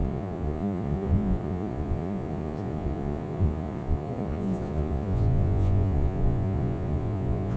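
Low rumble of a vehicle engine, with a steadier low hum setting in about five seconds in.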